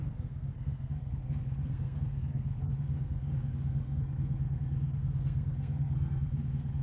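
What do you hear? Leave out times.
1985 Honda V65 Sabre's 1100cc V4 engine running under way, its revs rising and falling.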